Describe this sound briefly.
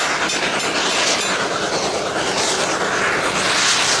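Norfolk & Western J-class 611 steam locomotive approaching a grade crossing.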